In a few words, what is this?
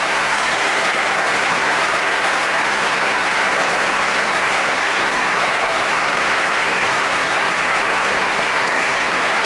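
applause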